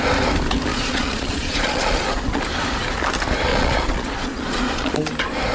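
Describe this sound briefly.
Mountain bike rolling fast over a dirt forest trail: steady tyre noise with the frame and chain rattling over bumps, and wind rumble on the microphone.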